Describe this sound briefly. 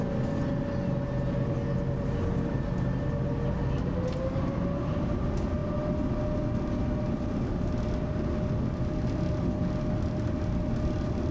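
SeaBus passenger ferry's engines running, heard aboard.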